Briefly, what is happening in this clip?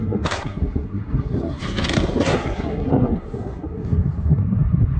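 Thunderking Black Out airbomb fireworks firing.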